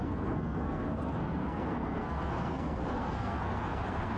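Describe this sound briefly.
Loud, steady engine rumble that holds the same level throughout, with no starts, stops or sharp sounds.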